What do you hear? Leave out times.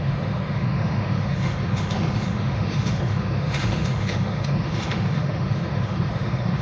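Metal spatula scraping and knocking against a steel wok while stir-frying onions, ginger and tomato, over a steady low hum.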